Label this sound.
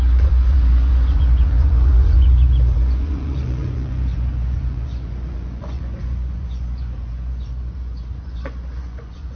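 rooster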